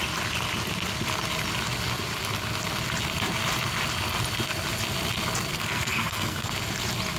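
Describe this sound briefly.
Steady fine crackle of gravel being walked and rolled over on a path, with a few brief, faint bird chirps.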